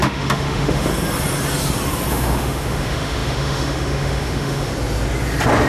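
Mercedes A-Class hatchback tailgate being opened: the latch clicks twice near the start, and a louder rushing sound comes shortly before the end, over a steady low hum.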